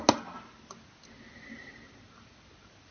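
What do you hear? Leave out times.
Scattered light clicks and taps from handling.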